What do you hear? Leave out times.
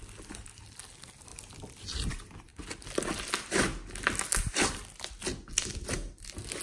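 Hands squeezing, stretching and kneading a big mass of glossy slime mixed with foam beads, giving wet, crackling clicks and squelches in irregular clusters.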